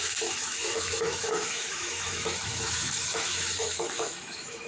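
Water sizzling and bubbling in a hot stainless-steel frying pan with fried shallots, just after a few spoonfuls of water went into the hot oil, while a spoon scrapes and knocks against the pan as it is stirred. The sizzle dies down about four seconds in.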